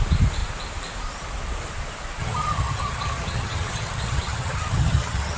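Birds calling: a short mid-pitched phrase repeated about every three seconds, with a quick run of five or six high chirps twice. Low rustling bursts come near the start and about four and a half seconds in, as leafy cut fodder is handled.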